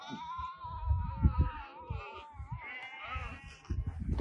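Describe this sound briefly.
Sheep of a migrating flock bleating, several calls overlapping.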